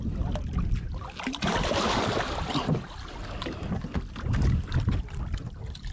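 A hooked barracuda splashing at the surface beside a small wooden outrigger boat as it is hauled aboard, with a heavier burst of splashing about one and a half seconds in. Scattered knocks and thumps against the boat come through the splashing.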